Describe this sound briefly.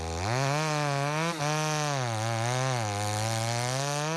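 Stihl MS 290 two-stroke chainsaw cutting through a fir log.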